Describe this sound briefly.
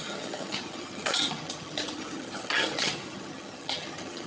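Small metal clicks and clinks from a handbag's silver turn lock and hardware as its leather-trimmed wicker lid is worked open: a scattered series of sharp clicks, some in quick pairs, with faint handling rustle between.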